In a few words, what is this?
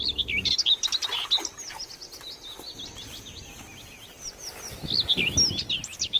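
bird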